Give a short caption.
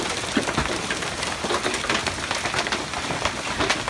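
Hailstorm: hailstones pelting the wooden deck and trees, a loud, dense, steady clatter of countless small sharp impacts.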